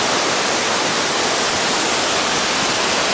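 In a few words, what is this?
stream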